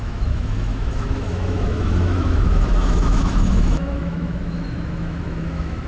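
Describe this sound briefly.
Generac Guardian 14 kW air-cooled standby generator's G-Force engine running steadily with a low hum, its output being checked.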